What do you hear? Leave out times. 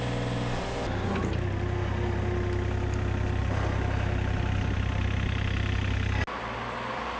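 Takeuchi TB230 mini excavator's diesel engine running as the machine tracks along on rubber tracks, in short recordings cut one after another. The level steps up or down at each cut, some stretches clearly quieter than others, as standard rubber tracks are compared with TerraTrack Plus tracks.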